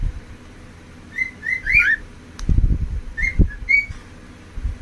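Cockatiel whistling short, clear notes in three little phrases, some gliding up and down in pitch, with a few low bumps in between.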